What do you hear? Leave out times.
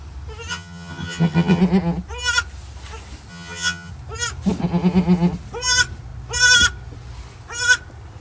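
Goats bleating during kidding.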